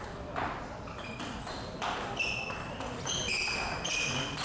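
Table tennis play in a sports hall: the celluloid ball clicking sharply off tables and bats, with a run of short, high-pitched squeaks from about halfway on.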